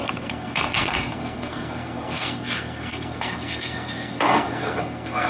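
Kitchen clatter at a stove: scattered light clinks and knocks of pans and utensils, with one louder short sound about four seconds in.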